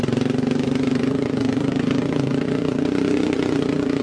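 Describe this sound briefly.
Loud straight-piped exhaust of an Arctic Cat ATV engine running under way, holding a steady note.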